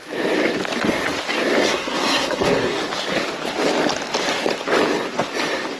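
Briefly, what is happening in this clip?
A mountain biker going up a steep, loose rocky trail: uneven crunching steps and tyre noise on gravel and rock, with scattered clicks and knocks from the bike and hard breathing.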